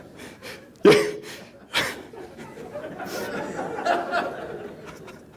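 Audience laughing and chuckling, with a sudden loud burst about a second in and a smaller one about a second later.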